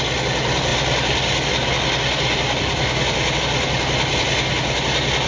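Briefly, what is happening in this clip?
Class 50 diesel locomotive 50014's English Electric 16-cylinder engine idling steadily.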